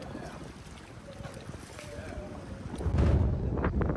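Water sloshing in an outdoor swimming pool with faint voices. About three seconds in, a loud gust of wind buffets the microphone.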